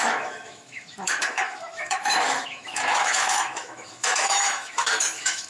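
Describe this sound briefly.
Metal jingling and clinking in about five short bursts with quieter gaps between, like small metal pieces being shaken or handled.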